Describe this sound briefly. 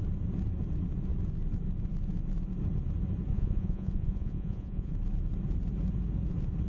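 Cabin noise of a Boeing 747-400 at takeoff thrust, heard from a seat over the wing during the takeoff roll and climb-out: a deep, steady rumble.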